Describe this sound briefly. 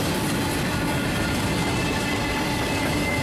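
Freight cars of a mixed freight train rolling past on the rails.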